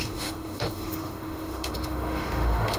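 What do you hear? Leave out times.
Metal spoon clicking and knocking against a round metal baking pan several times while spreading a thin batter.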